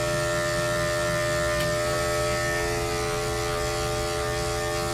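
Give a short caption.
Corded electric dog-grooming clippers with a #10 blade running with a steady buzz while clipping matted fur from a dog's armpit.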